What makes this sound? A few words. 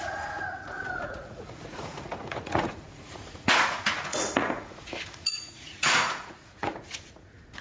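rooster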